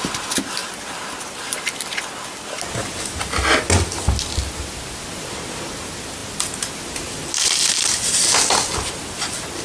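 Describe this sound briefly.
Hands scraping and crumbling casting sand and knocking against a freshly cast aluminium piece as it is dug out of the moulding box: scattered small scrapes, rustles and clicks.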